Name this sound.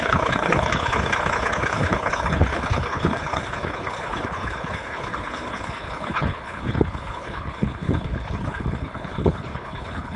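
truck engine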